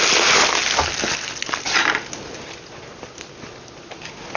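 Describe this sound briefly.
Bubble-wrap and plastic packaging crinkling and rustling as a camera body is lifted out and unwrapped by hand.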